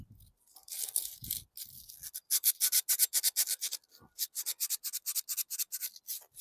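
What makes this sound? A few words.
sandpaper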